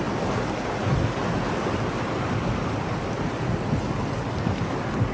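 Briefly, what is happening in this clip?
A steady, even rushing noise with a low rumble underneath.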